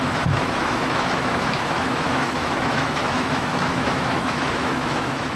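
Steady, even machine noise with a faint low hum, like a running fan or motor, fading slightly near the end. A single low thump comes about half a second in.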